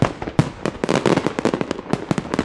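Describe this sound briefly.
Aerial fireworks display: shells launching and bursting with sharp bangs over a high whistling tone that falls slightly in pitch and repeats.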